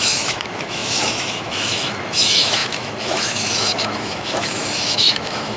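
A series of short rustling, rubbing noises, roughly one every half second to a second.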